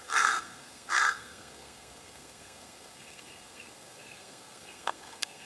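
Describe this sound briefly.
Common raven calling from a perch.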